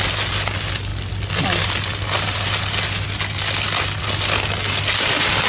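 Clear plastic packaging crinkling and rustling as it is pulled open to unwrap a shawl, loudest about five seconds in.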